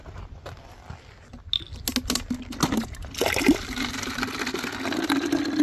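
A few sharp clicks and knocks, then water running from a brass tap into a plastic bottle, the low tone of the filling bottle creeping slightly upward.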